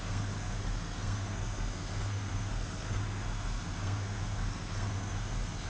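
Steady low hum with an even hiss behind it, unchanging throughout: the recording's background noise floor between narrated lines.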